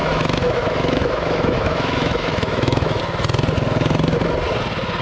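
Minibike's 212cc single-cylinder four-stroke engine running steadily under way through an aftermarket header pipe, heard from the rider's seat.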